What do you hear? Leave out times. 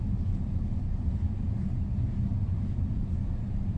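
Kitchen knife cutting through a raw squash and striking the cutting board: scattered sharp knocks.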